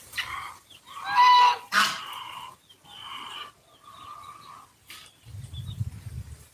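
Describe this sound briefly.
Backyard poultry calling: scattered short calls from chickens and young birds.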